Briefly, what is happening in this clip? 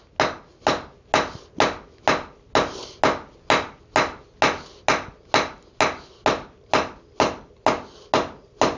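Hand hammer striking red-hot steel bar on an anvil, drawing out a taper.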